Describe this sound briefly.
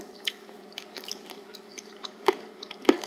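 Close-miked chewing of spicy stir-fried pork cartilage (odolppyeo).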